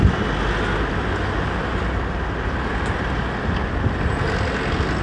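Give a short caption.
City street traffic noise.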